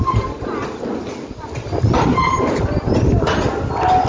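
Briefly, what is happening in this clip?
Metal gate being unlatched and swung open.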